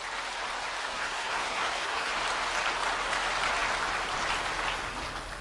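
A large audience applauding; the applause swells and then dies away toward the end.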